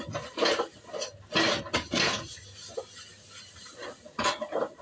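Stainless steel kitchen pots and containers clanking and clattering as they are handled and moved, with several sharp metal knocks.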